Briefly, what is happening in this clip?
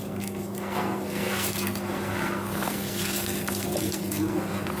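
Gritty white cement crumbled by hand into a basin of water and squeezed and swished through it: wet splashing, sloshing and dripping with a gritty crunch, over a steady low hum.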